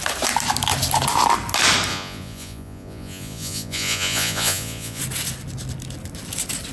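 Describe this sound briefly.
A clear plastic candy box is handled and opened by gloved hands.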